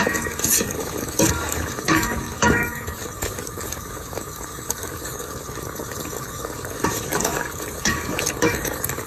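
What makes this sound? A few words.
cooking food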